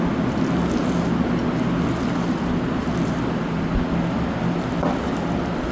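A hand squishing and kneading raw chicken mince with gram flour, egg and spices in a glass bowl, over a steady low hum. A sharp click about four and a half seconds in.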